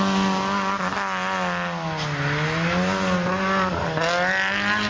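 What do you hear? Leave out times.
Fiat Seicento rally car's engine driven hard on a tarmac stage: the note is held at high revs and dips and climbs again and again with gear changes and lifts.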